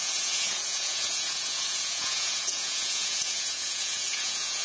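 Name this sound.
frying vegetables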